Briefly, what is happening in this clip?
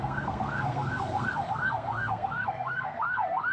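A siren in yelp mode.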